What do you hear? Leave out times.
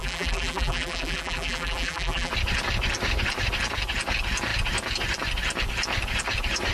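Mullein hand-drill spindle spun rapidly back and forth between the palms in a clematis vine fireboard.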